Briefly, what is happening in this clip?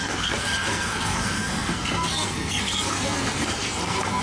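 Radio-controlled short-course trucks racing, their motors giving short high whines as they speed up and slow down around the track.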